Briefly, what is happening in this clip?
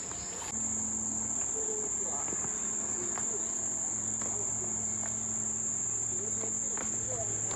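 Cicadas singing in a steady, high-pitched drone.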